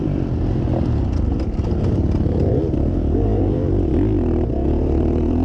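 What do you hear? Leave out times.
Dirt bike engine running hard, heard close up from the bike itself, its revs rising and falling continually with the throttle.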